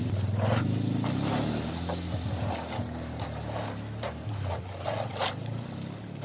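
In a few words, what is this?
engine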